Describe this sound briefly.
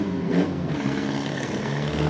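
Engines of open 1950s sports racing cars pulling away one after another. Each revs up through the gears, the note climbing and dropping back at every upshift.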